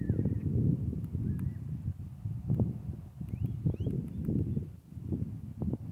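Wind buffeting the microphone, an uneven gusty rumble, with a few faint, short bird chirps early on and again around the middle.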